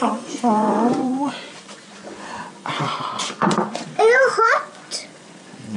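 A young child's voice making short wordless sounds in two bursts, with a sharp knock at the start and another about halfway through.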